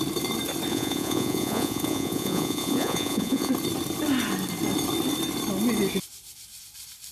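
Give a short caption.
Hand-turned rotary stone quern grinding grain: a steady, gritty rumble of the upper stone rubbing round on the lower one, with occasional small knocks.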